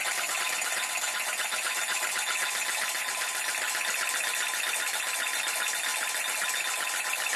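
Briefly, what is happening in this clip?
PM Research #3 flame licker vacuum engine running fast just after being kicked over, driving a small model gold battery stamper by a round belt. The two make a rapid, even clatter that holds steady.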